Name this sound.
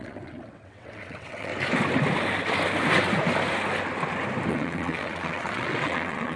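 sea waves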